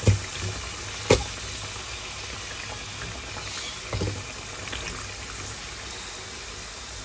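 Oil sizzling steadily as glutinous-rice-flour fritters (badoya) deep-fry in a pan. A few sharp clicks of the turning utensil against the pan come, two close together in the first second and a half and a softer one about four seconds in.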